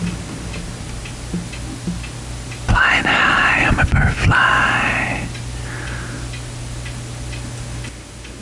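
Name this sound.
voice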